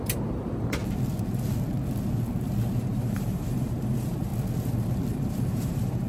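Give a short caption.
Steady low rumble of an Airbus A380 passenger cabin.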